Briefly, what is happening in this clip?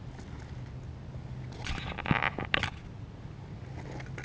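Gear being handled by hand.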